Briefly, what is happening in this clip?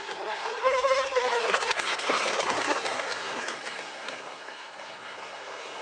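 Brushless electric motor of a 4S LiPo RC racing catamaran whining at speed across choppy water, over a hiss of spray.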